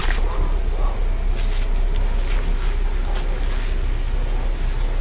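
Crickets and other night insects chirping in a steady, high-pitched chorus, with a short pitched sound about a third of half a second in.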